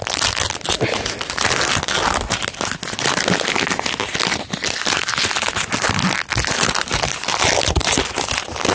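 Foil Pokémon booster pack wrapper being handled and torn open by hand: continuous irregular crinkling and crackling with tearing.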